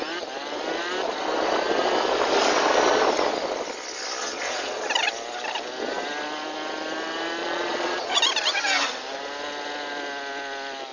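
Motorcycle engine pulling under way, its pitch climbing and breaking off several times as the rider works through the gears, with a rush of wind noise about two to three seconds in.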